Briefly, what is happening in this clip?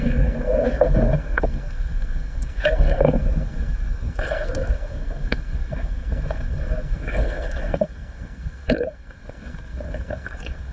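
Muffled water sloshing and gurgling heard through a submerged camera.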